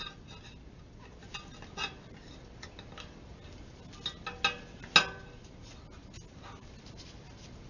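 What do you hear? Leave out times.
Steel parts of a wood boiler being handled and worked loose by hand: irregular metallic clinks, scrapes and knocks of a bent steel strap and bolts against the boiler's steel plates.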